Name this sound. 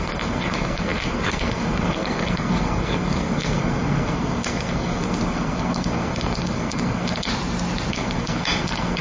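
plastic packet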